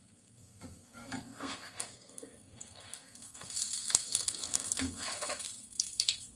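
Pancake frying in a hot, oiled pan: a crackling sizzle with spatula clicks and scrapes, getting much louder about three and a half seconds in and dying down near the end.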